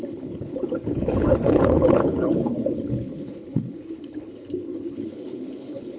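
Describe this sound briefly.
Underwater recording of a scuba diver breathing through a regulator.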